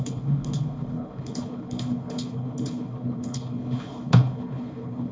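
Computer mouse clicking, about two short clicks a second, as points are placed one by one with Blender's knife tool around a window outline. Underneath is a faint steady hum.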